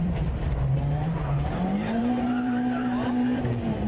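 Car engine being driven hard, heard from inside the car: the revs drop early on, climb again about one and a half seconds in, hold high, then fall near the end as the car comes off the throttle for a corner.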